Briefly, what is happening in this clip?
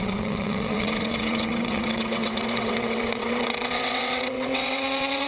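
Sport bike's engine running on track, heard from the onboard camera with strong wind noise.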